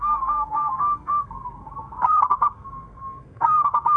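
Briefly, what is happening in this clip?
Zebra dove cooing.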